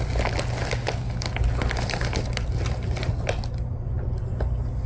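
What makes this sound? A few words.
rustling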